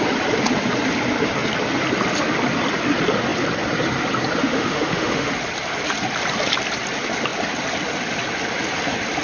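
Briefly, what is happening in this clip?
Shallow stream flowing and trickling over rocks, with a few light clicks now and then.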